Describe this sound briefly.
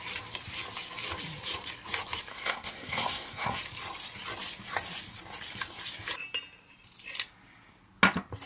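Spiced flour batter being stirred and scraped in a stainless steel bowl, mixed with water into a thick paste, with rapid scraping and clinking against the metal.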